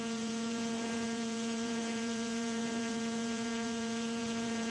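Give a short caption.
A steady hum held at one constant pitch, with a ladder of overtones above it, under a faint rush of air noise. It never changes in pitch or loudness.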